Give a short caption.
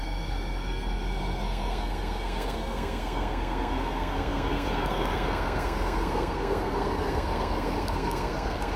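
NJ Transit Hudson-Bergen Light Rail car (a Kinki Sharyo low-floor light rail vehicle) moving along the platform close by, a steady running noise with a faint whine, over a heavy low rumble of wind on the microphone.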